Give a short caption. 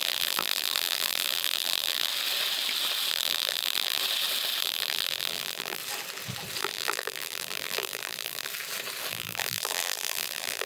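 Lamb chops sizzling in a hot pan.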